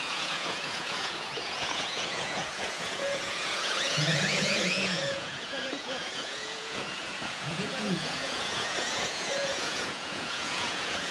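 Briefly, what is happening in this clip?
Electric 1/8-scale RC buggies racing on a dirt track: their motors whine, rising and falling in pitch as they speed up and slow down, over a steady hiss.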